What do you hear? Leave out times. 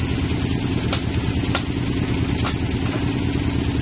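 Large vertical band sawmill running steadily with no log in the cut: an even machine drone with a low hum, and a few faint knocks.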